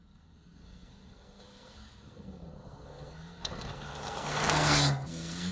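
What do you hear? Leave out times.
Bowler Defender Challenge rally car, a Land Rover Defender 90 with a 2.0-litre turbocharged petrol engine, approaching on a loose dirt track, its engine growing steadily louder.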